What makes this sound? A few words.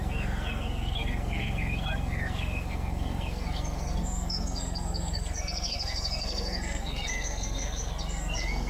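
tiltrotor aircraft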